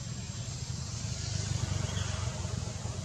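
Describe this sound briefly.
Steady low outdoor rumble.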